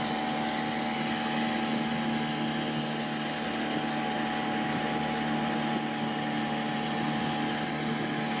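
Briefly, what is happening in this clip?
Small outboard motor running steadily at speed, pushing a small boat along.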